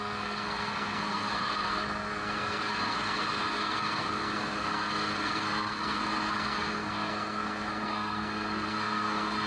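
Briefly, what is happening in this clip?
Jet ski engine idling low with several sharp knocks.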